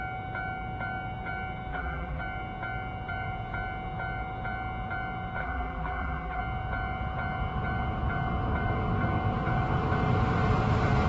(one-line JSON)
{"title": "龍津路, Houlong Township - Railroad Crossing", "date": "2017-09-19 15:59:00", "description": "Railroad Crossing, The train runs through, Next to the tracks, Traffic sound, Binaural recordings, Zoom H2n MS+XY +Spatial audio", "latitude": "24.61", "longitude": "120.76", "altitude": "7", "timezone": "Asia/Taipei"}